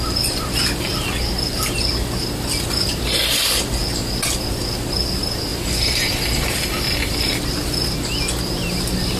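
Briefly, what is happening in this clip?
Scattered clicks and clinks of mussel shells and cutlery against plates as people eat, over a steady high-pitched insect trill and a low steady hum.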